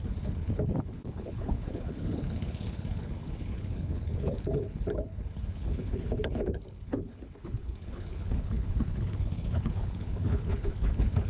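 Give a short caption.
Wind buffeting the microphone: a steady low rumble with a few small knocks.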